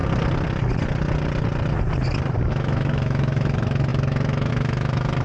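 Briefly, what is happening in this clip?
Go-kart engine running loudly throughout at racing speed, heard from on board; its pitch rises and falls gently with the throttle through the corners.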